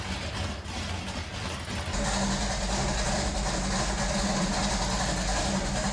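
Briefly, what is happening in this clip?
Freshly installed pickup truck engine on new EFI, running steadily.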